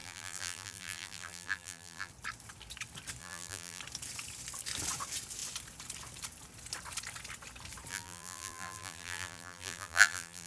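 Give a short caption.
Backyard ducks and chickens feeding at a tub of water hyacinth: scattered short quacks and clucks over a steady low background.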